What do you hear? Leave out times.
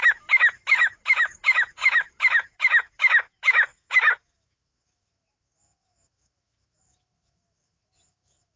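Grey francolin calling: a few single notes.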